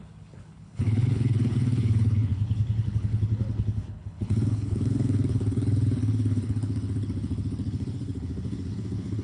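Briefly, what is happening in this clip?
2021 Royal Enfield Himalayan's single-cylinder engine running as the bike is ridden around the yard.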